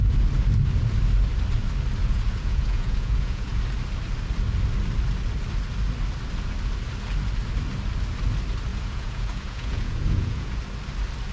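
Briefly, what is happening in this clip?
Heavy thunderstorm: steady rain with rolling thunder rumbling underneath.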